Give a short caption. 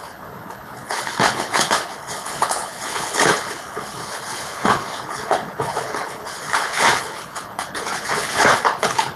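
Paper packaging crinkling and rustling as it is handled and unwrapped, in irregular crackles with several sharper crunches.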